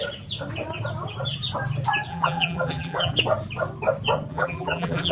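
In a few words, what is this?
chicken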